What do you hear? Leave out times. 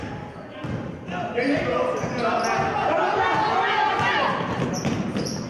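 A basketball bouncing on a gym's hardwood floor, with voices calling and shouting across the echoing hall during play.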